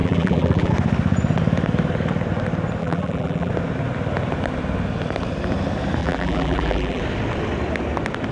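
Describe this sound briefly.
Traffic on a flooded, rain-soaked street.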